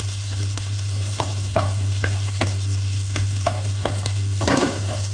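Sliced onions pushed off a ceramic plate with a spatula into hot oil in a nonstick pan: a steady sizzle, with a string of sharp clicks from the spatula knocking the plate, each ringing briefly. A louder sizzle comes about four and a half seconds in as a batch of onion drops into the oil, over a steady low hum.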